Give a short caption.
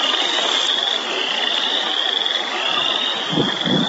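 Frogs calling in a faint, continuous chorus.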